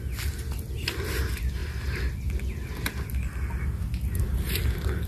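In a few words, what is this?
cricket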